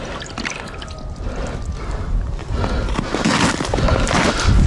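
Water and slush splashing and crunching in an ice-fishing hole as a bare hand reaches in for the tip-up line: quiet at first, then several sudden sloshes and crunches in the second half.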